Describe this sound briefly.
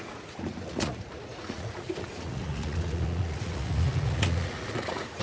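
Wind buffeting the microphone and choppy water slapping against a boat's hull as it sits rocking in open water.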